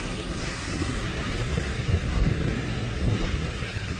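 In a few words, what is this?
wind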